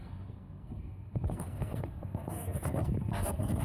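Handling noise from a handheld phone as it is turned around: a quieter rumble at first, then from about a second and a half in a quick run of irregular knocks and rubs on the microphone.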